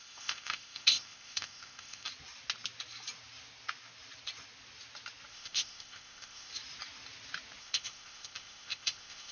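Metal spoon scraping and clicking against a black pot while scooping out sticky cornflake and peanut-butter cookie mixture and dropping it onto wax paper. It makes an irregular run of light clicks and scrapes, several a second.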